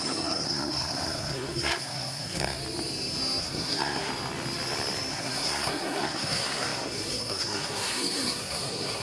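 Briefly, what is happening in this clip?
Electric RC helicopter (Compass 7HV) flown hard through 3D aerobatics: the rotor blades swish and chop, the sound rising and falling as the pitch is thrown back and forth, over a steady high whine.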